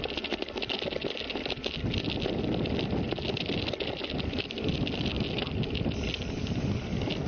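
Mountain bike rolling fast over a dirt trail, heard from a camera mounted on the bike: tyre rumble and wind on the microphone with frequent knocks and rattles over bumps, louder from about one and a half seconds in.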